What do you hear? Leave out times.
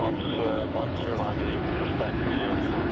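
Airbus A380 airliner flying a slow, low-power pass overhead: a steady, continuous jet roar and rumble from its four Rolls-Royce Trent 900 turbofans, with voices faint underneath.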